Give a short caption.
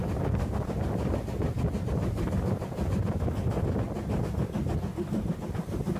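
Ivatt Class 4MT steam locomotive under way: rapid, steady chuffing from its exhaust mixed with wheels clattering over the rail joints.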